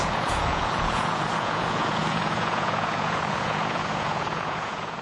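AgustaWestland AW101 helicopter in flight: a steady rush of turbine and rotor noise over a low hum, fading out near the end.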